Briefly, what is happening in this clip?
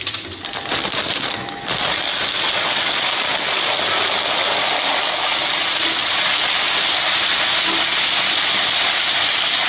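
Twin-shaft shredder's cutter discs cracking and snapping a toy cockroach in rapid, irregular sharp cracks.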